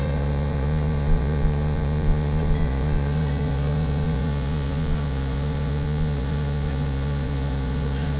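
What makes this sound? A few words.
mains hum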